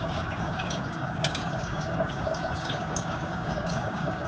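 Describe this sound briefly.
Thin stream of tap water running into a metal strainer in a kitchen sink.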